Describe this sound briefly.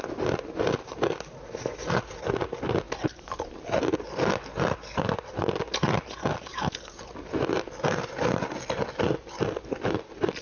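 Chunks of frost-coated ice being bitten and chewed close to a clip-on microphone.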